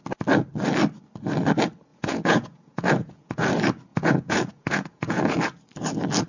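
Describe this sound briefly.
Pen writing on paper.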